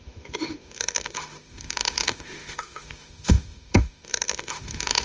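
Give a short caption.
Crunchy wood-working sounds: footsteps on dry forest litter.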